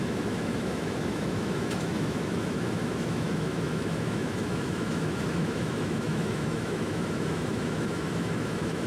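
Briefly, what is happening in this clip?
Inside the cabin of a moving city bus: engine and road noise.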